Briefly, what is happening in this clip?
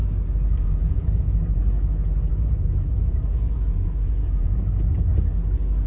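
2004 Tigé 22V wakeboard boat's inboard engine idling steadily after a cold start, a low, even rumble with no change in speed.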